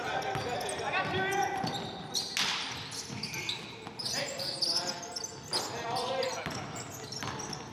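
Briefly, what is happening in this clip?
Basketball bouncing on a hardwood gym floor with repeated sharp knocks, amid players' voices calling out, echoing in a large gymnasium.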